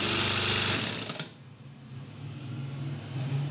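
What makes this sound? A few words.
sewing machine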